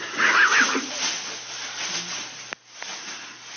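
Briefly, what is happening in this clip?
Black plastic trash bag rustling and crinkling as it is pulled on over the arms and shoulders.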